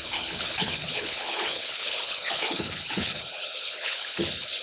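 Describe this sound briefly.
Masala of fried onion, ginger-garlic paste and red chilli, loosened with a little water, sizzling steadily in hot oil in an aluminium pot.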